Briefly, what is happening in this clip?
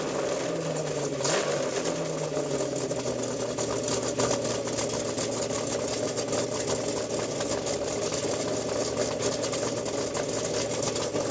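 1932 Ford coupe street rod's engine revved in a series of quick blips, its pitch rising and falling again and again.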